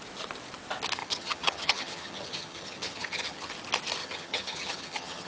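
A small square of origami paper crackling and rustling between the fingers as a folded piece is unfolded: an irregular scatter of short, faint crinkles and clicks.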